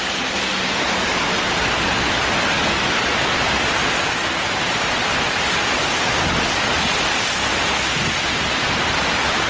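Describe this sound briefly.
Steady rain falling on an umbrella held just above, with traffic passing on the wet road.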